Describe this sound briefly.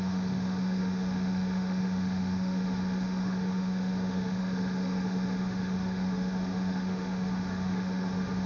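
Cabin noise of a CRJ-700 regional jet taxiing.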